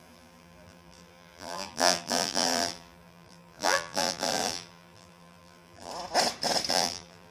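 A dog barking close by in three short bouts of about three barks each, roughly two seconds apart.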